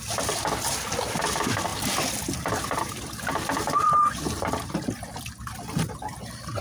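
Wet fishing net being hauled hand over hand over the side of a wooden outrigger boat, water splashing and dripping off the mesh in a quick run of small splashes that thins out towards the end. A brief high squeak a little past three and a half seconds in.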